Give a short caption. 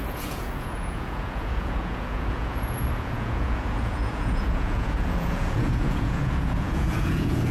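Steady road traffic noise.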